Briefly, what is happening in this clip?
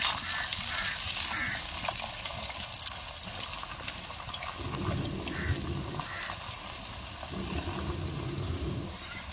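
Stuffed paratha frying in oil on a cast-iron tawa over a wood fire.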